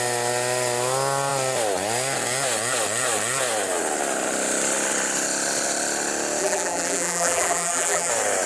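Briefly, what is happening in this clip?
Homelite XL two-stroke chainsaw cutting through a log at full throttle, its pitch sagging as the chain bites and climbing back again several times.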